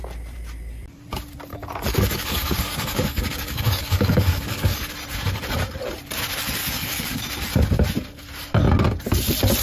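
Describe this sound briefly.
Plastic bags of frozen fruit crinkling, with blender parts clicking on the counter.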